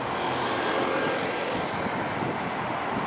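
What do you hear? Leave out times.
City street traffic: a car passing close by and a box truck pulling away through the intersection, with engine and tyre noise.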